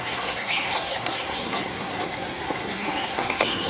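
Wild birds chirping: a quick run of high, sweeping chirps in the first two seconds over a steady outdoor hiss, then a held high note and a few sharp clicks near the end.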